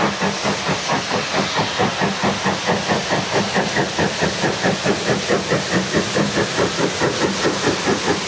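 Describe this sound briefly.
Midland 4F 0-6-0 steam locomotive working hard with a train, its chimney exhaust beating in a rapid, even rhythm over a hiss of steam as it approaches and passes close by; the beats carry on as its coaches roll past.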